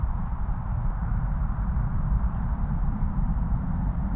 Moorlinse, Berlin Buch - near the pond, ambience
05:19 Moorlinse, Berlin Buch